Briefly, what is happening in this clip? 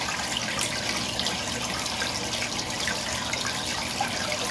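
Aquarium water bubbling at the surface as a steady stream of air bubbles rises and bursts through it: a continuous trickling and splashing made of many small pops.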